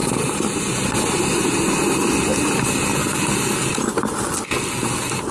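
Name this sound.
handling noise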